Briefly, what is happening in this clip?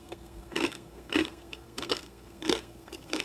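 Crisp snacks being bitten and chewed close to a microphone: a steady run of loud, irregular crunches, with a faint steady hum underneath.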